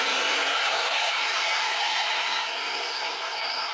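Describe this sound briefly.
Parrot Bebop 2 quadcopter's motors and propellers whining in flight.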